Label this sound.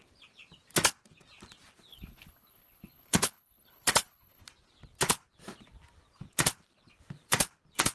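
nail gun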